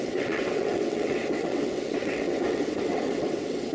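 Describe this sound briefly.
Rumble of a train going away along the track, slowly fading, with a few faint wheel noises over it.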